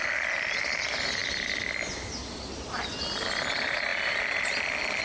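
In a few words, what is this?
frog chorus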